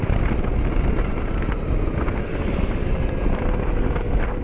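Wind buffeting the microphone and road noise while riding a Zero DSR-X battery-electric motorcycle, with a faint whine that sags slightly in pitch from about halfway through.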